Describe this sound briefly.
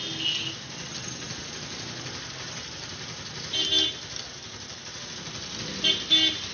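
Steady background traffic noise with vehicle horns honking.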